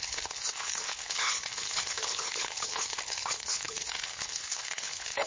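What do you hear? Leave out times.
Scattered knocks and clicks of cooking gear being handled.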